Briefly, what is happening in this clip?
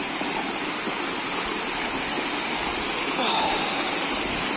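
A rocky mountain stream rushing over stone ledges and small cascades: a steady, even rush of water.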